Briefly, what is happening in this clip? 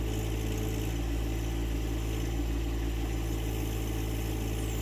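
John Deere 1025R tractor's three-cylinder diesel engine running steadily while it powers the 260B backhoe digging a trench.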